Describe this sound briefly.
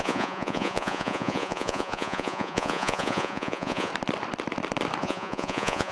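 Many pistols firing at once along a firing line.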